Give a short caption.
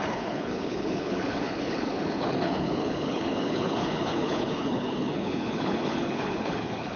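Siemens-propulsion R160 New York City subway trains pulling into the station.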